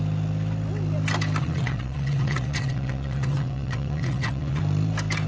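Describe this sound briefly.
Yanmar mini excavator's small diesel engine running steadily while digging, with scattered sharp clanks and knocks from the bucket and arm working through soil.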